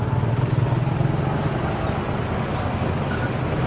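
Steady street traffic noise with the low hum of running vehicle engines.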